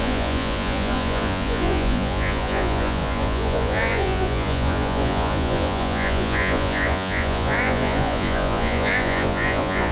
Trakai Historical National Park, Trakai, Lithuania - Ducks